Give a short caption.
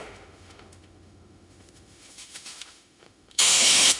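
Aerosol brake cleaner hissing from the can onto a drum brake assembly in repeated bursts.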